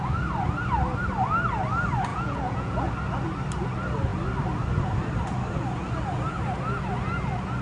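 Emergency vehicle siren on the fast yelp setting, its pitch sweeping up and down about twice a second, over a steady low hum.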